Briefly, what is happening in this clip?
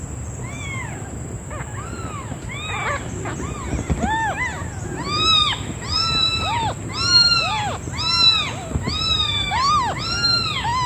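Newborn kittens mewing over and over, short high cries that rise and fall, one after another.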